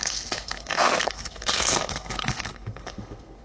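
Foil trading-card pack being torn open, its wrapper crinkling and crackling in a quick run of sharp rustles that stops about two and a half seconds in.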